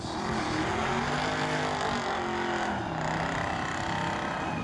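Drag-racing muscle cars accelerating hard down the strip, engine pitch rising, then dipping about three seconds in before holding steady.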